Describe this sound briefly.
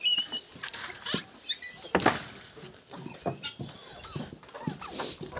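Flock of chickens clucking and calling.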